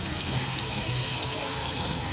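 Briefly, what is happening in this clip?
Steaks and asparagus sizzling on a portable gas grill: a steady hiss with a few faint crackles.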